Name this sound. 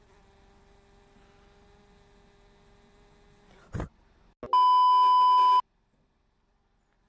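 test tone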